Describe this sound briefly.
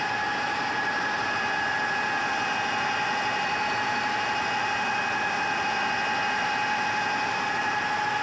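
GIDUE MASTER Combat flexographic label press running at speed: a steady mechanical hum with a constant whine over it, unchanging throughout.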